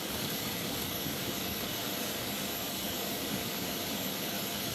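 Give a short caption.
Steady jet-turbine noise.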